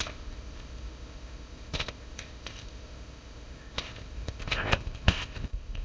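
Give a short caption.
Dry fallen leaves crackling and rustling in irregular, scattered clicks, as from tyres or feet moving through a leaf-covered forest floor.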